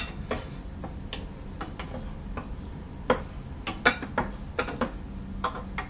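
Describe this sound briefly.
Wooden spatula stirring cashew nuts frying in ghee in a frying pan: irregular knocks and scrapes of the spatula and nuts against the pan, over a low steady hum.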